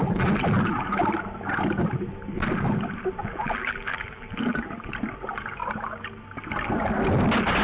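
Water splashing and gurgling around a swimming polar bear's collar camera, in irregular surges. Near the end a louder steady rushing noise sets in and cuts off suddenly.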